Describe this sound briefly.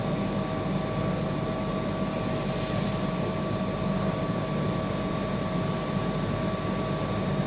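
Powered-up Matsuura H.Plus-405 horizontal machining center humming steadily, a constant whirring drone with two faint steady whining tones, while its G-Tech 840DI CNC control boots.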